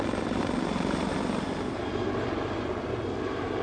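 Sikorsky CH-53K King Stallion heavy-lift helicopter flying overhead, its rotors giving a fast, steady chop. The sound is loudest for the first two seconds as the helicopter passes close, then changes abruptly to a softer, more distant rotor sound.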